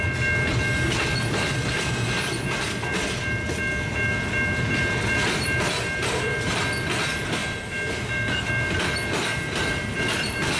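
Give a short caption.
Freight train of gondolas, flatcars and coil cars rolling past, wheels clacking steadily over rail joints and crossing frogs. A steady high ringing tone sits over the rolling noise.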